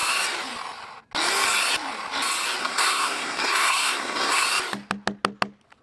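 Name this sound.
circular saw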